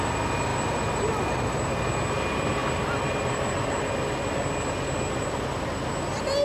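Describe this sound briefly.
Diesel engines of concrete mixer trucks running as they roll slowly past.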